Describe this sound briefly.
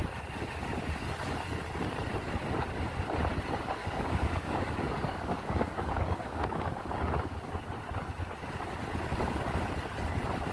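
Wind buffeting the microphone over the running engine and tyres of a small motor scooter being ridden at speed.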